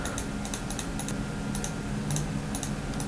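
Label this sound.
computer mouse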